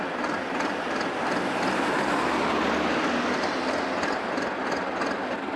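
Huddig backhoe loader's diesel engine running steadily, with a light clicking about three times a second and a louder spell about one and a half seconds in.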